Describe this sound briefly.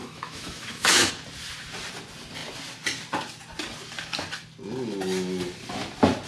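Cardboard shipping box being opened by hand: flaps rustling, scraping and tearing.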